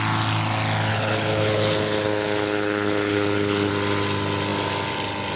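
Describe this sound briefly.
Preceptor Ultra Pup light aircraft taking off at full power.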